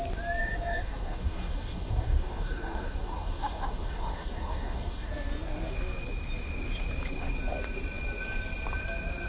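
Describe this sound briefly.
A steady, high-pitched insect chorus, with short whistle-like calls here and there and a low rumble underneath.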